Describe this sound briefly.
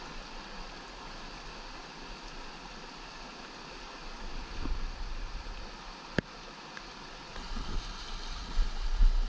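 Mountain creek rushing over boulders and small cascades, a steady hiss of white water.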